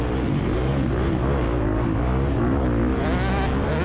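Four-stroke single-cylinder motocross bike engine, a Husqvarna FC350, revving up and down in quick swings as the throttle is worked and released around the track.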